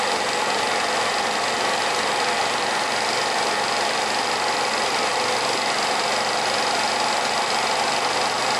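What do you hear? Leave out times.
Home-movie film projector running.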